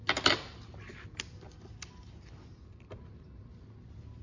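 Steel ruler and hand tools handled on a workbench: a short clatter of sharp clicks about half a second in, then a few light ticks.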